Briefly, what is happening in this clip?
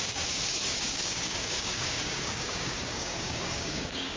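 Steady hiss of running and falling water from an indoor rainforest exhibit's artificial rain and stream, with faint voices in the background.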